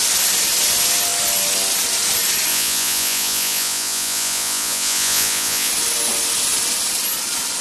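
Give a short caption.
Wood turning on a wood lathe with a tool rubbing against the spinning piece: a steady scraping hiss with a thin whine that wavers up and down. It breaks off briefly a few times.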